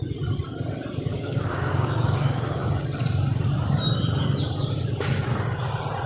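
Outdoor roadside ambience: a steady low rumble with a few faint, short bird chirps, and two sharp clicks near the end.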